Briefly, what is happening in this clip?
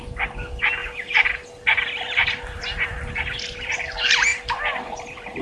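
Several wild birds chirping and calling over one another in short, frequent notes, with a steady faint hum underneath.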